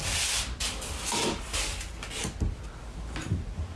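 Paper and cut cardstock pieces rustling and sliding under the hands on a desk: two short swishes in the first second and a half, then a few soft taps.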